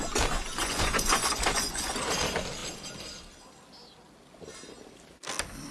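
A sudden clattering, shattering crash that starts at once and dies away over about three to four seconds, with a shorter burst near the end.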